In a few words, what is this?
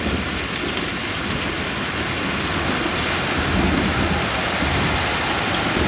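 thunderstorm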